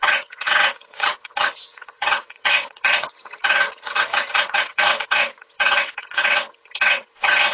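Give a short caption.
Hand hammer striking a steel chisel, chipping a groove into a concrete wall.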